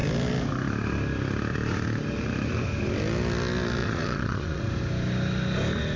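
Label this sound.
ATV engine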